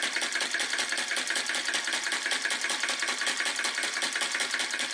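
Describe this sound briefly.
Retrol VE-01 crossbeam flame-licker vacuum engine running with a rapid, even mechanical clatter from its valve and beam linkage, on a flame turned down low.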